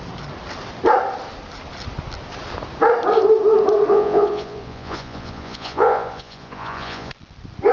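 A dog barking a few times, with one long, drawn-out whining call in the middle.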